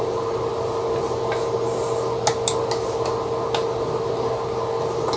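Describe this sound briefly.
Computer mouse clicking in quick runs.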